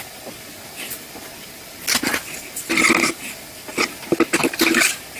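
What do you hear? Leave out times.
Stiff card pieces of a 3D model-house puzzle being handled and fitted together on a table.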